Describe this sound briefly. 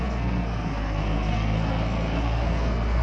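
Heavy Hino cargo truck's diesel engine running loud and low.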